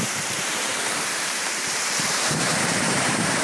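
Small sea waves washing onto a sandy, pebbly shore, with wind buffeting the microphone, the low rumble of the wind growing louder about two seconds in.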